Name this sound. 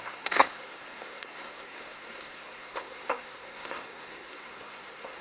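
hoe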